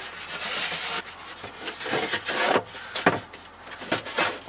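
A sheet of plywood scraping and sliding over a wooden frame, then several wooden knocks as it is shifted and set into place.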